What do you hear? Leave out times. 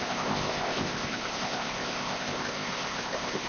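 A forest stream running over rocks: a steady, even rush of water that stays the same throughout.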